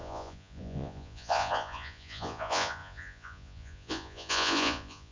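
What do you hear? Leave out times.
A plastic supplement bottle being handled: a run of sharp clicks and short rattling rustles as the cap is worked and pills are tipped out into a hand.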